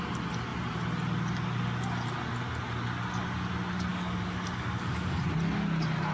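A kitten lapping water from a bowl, heard as faint, quick, scattered clicks over a steady low hum.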